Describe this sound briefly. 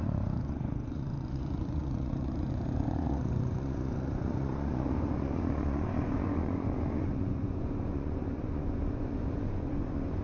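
Motorcycle engine running as the bike rides on after pulling away, with a steady low rumble of road and wind noise.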